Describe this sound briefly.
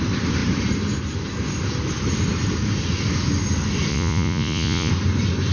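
Freight train cars rolling past, a steady loud rumble with wheels clattering on the rails and a few brief, thin, high wheel squeals.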